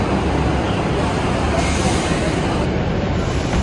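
Mercedes-Benz Citaro city bus's diesel engine idling steadily, with a brief hiss about two seconds in.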